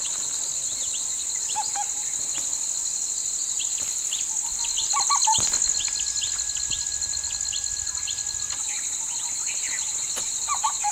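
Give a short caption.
Steady chorus of insects.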